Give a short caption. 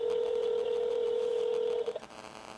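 Telephone ringing tone heard through a mobile phone's loudspeaker.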